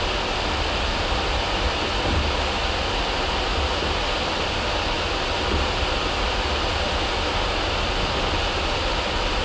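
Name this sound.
room tone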